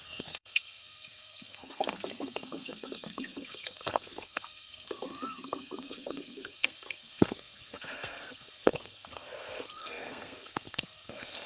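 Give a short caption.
Close-miked eating sounds: fingers mixing rice on a banana leaf and chewing, soft wet squishes and clicks.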